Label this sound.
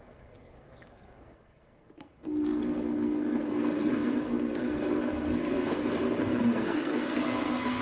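blender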